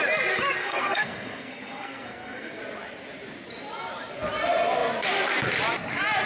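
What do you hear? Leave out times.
Basketball dribbling on a hardwood gym floor amid players' and spectators' shouts, echoing in a large hall.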